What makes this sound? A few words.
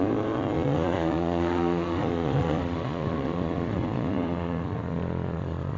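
motorcycle engine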